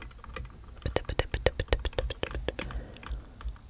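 Fingertips tapping quickly and lightly on the camera lens, a fast run of small clicks, about seven or eight a second, through the middle, then a few scattered taps.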